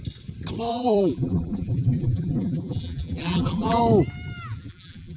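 Two drawn-out wordless vocal calls, each rising then falling in pitch, about three seconds apart. A shorter, higher call follows just after the second. Wind and rolling noise run under them from a phone filming on a moving bicycle.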